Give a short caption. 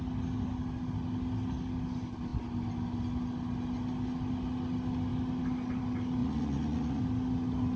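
Galion motor grader's diesel engine running at a steady pitch under load as the machine pushes loose dirt with its blade.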